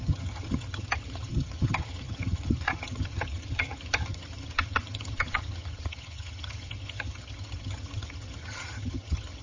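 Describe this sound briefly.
Chef's knife slicing and chopping an onion on a wooden cutting board.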